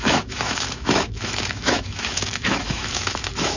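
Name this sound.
slime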